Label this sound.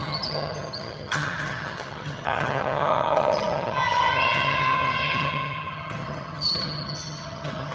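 basketball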